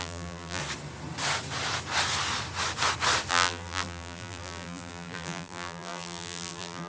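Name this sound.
snow footsteps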